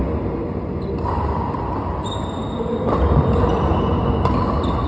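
Badminton doubles rally: a few sharp racket hits on the shuttlecock, with drawn-out high squeaks, over a steady background noise in the hall.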